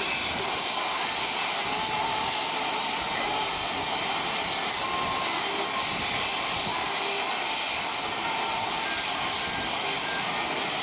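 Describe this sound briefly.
Several F/A-18 Hornet jet engines (GE F404 turbofans) running at idle on the ramp: a loud, steady jet whine and rush with no change in pitch.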